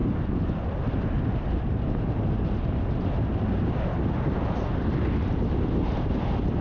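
Steady wind rushing over the microphone together with the road noise of a car driving along at speed.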